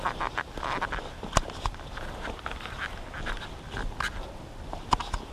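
Footsteps walking over a forest floor of leaf litter and conifer needles: quiet, irregular crunches and clicks.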